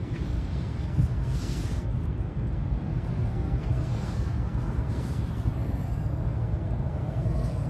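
Steady low rumble of outdoor background noise, with a couple of faint brief rustles about one and a half and three and a half seconds in.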